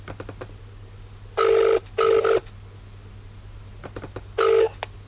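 British telephone ringback tone heard down the line while the called number rings: a double ring, then a further ring about two seconds later that is cut short, followed by a click. Faint clicks sit on the line between the rings.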